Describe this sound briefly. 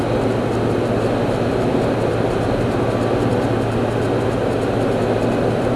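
Steady engine and road noise heard from inside a moving car's cabin, a low even hum with no sudden events.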